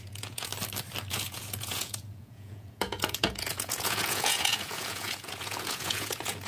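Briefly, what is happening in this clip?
Plastic crinkling of a bag of individually wrapped hard candies being handled and emptied onto a plate, the wrapped candies clattering as they fall.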